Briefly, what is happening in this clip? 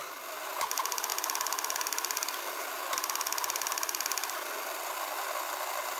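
Electric motor and gears of a 1960s Alps battery-operated Fighting Bull tin toy running.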